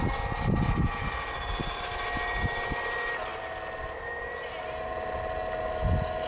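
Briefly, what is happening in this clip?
Hydraulic RC model excavator (Liebherr 946) with its pump whining steadily, the whine shifting in pitch a couple of times as the arm and bucket work.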